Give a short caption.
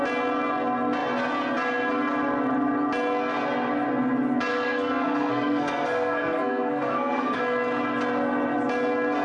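Full peal of Prato Cathedral's church bells, all swinging together in a festive plenum; overlapping strokes ring on without a break.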